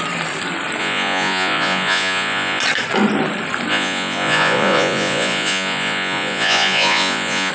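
Fried paneer cubes sliding from a steel bowl into a wok of curry over a steady sizzle of frying, with sharp clinks of the spatula and bowl about three seconds in and again twice near the end.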